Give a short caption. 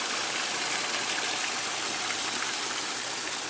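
Small stream of water running through a brick channel and culvert pipe.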